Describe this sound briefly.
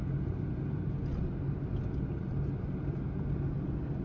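A first-generation Toyota Tundra pickup driving on a dirt road, heard from inside the cab: a steady low engine hum with tyre rumble and a few faint ticks.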